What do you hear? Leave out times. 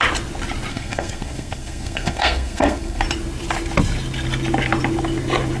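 Scattered clicks and light metallic clinks of a timing belt being fitted by hand around an engine's sprockets and pulleys.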